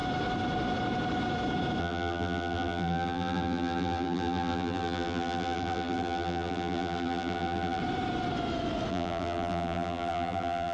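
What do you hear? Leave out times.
Electric motors and propellers of a small drone whining steadily, heard from the drone's own onboard camera over a low rushing of air.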